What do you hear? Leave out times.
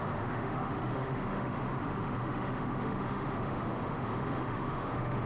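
Steady running noise of an R142 subway train heard from on board: a loud, even rumble of wheels on rail with a low drone.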